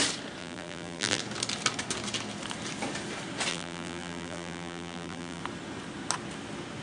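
Handling noise from unboxing: a short rustle of packaging, then a few light rustles and clicks as a coiled cable is lifted out of its box, over a steady low room hum.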